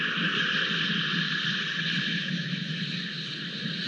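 Steady rushing noise of wind and rain on an outdoor camera microphone, even throughout with no distinct sounds standing out.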